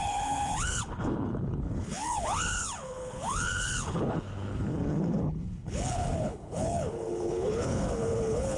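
FPV racing quadcopter's brushless motors and T-Motor 5138 propellers whining, the pitch swooping sharply up and down several times with throttle changes in the middle, then settling to a steady tone near the end. Heard from the onboard camera, with rushing air under the whine.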